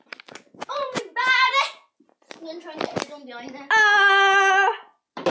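Children talking and calling out, with one long held vowel for about a second a little after the middle, and a few knocks.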